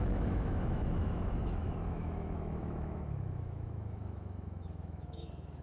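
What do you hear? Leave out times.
Wind rushing over the camera microphone, with the single-cylinder engine of a TVS NTORQ 125 scooter, loud at top speed of about 98 km/h. The noise fades steadily as the scooter slows to walking pace.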